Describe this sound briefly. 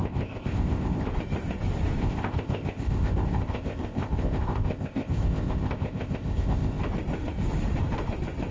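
Freight wagons of a long goods train rolling past, wheels running on the rails in a steady, loud rumble.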